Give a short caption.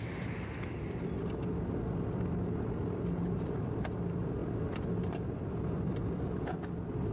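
Steady low mechanical rumble, with scattered small clicks and taps from wires and connectors being handled.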